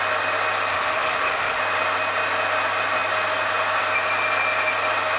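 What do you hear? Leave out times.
Metal lathe running at steady speed with its four-jaw chuck spinning and a turning tool cutting a metal block: a steady motor hum with a few even whining notes.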